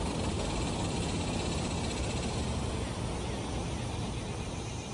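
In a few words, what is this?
ambient noise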